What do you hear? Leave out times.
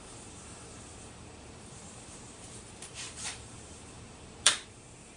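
A hobby robot being handled.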